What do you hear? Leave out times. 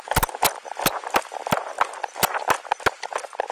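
Running footsteps on dirt heard through a body-worn camera.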